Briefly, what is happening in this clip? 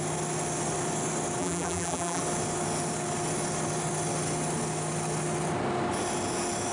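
Wood lathe running with a steady motor hum while a bowl gouge cuts into spinning Osage orange, giving a steady hiss of shavings coming off the wood.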